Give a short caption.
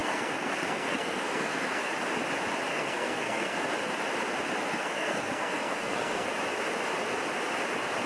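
Wildcat River in flood, churning through Jackson Falls and under a stone bridge: a steady rush of whitewater.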